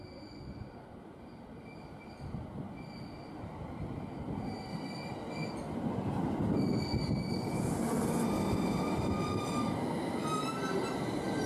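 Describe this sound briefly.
IGR Iwate Galaxy Railway electric train pulling in alongside the platform, its wheels and brakes giving a high metallic squeal of several pitches over a rumble that grows louder as it comes past.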